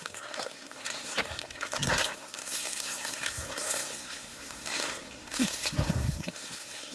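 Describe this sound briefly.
Shallow muddy water sloshing and splashing as bare feet wade and hands grope through it, in irregular, uneven splashes.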